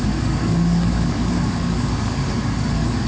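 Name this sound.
engine rumble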